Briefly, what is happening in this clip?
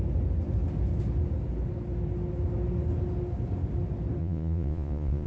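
Steady engine and road rumble inside a moving bus.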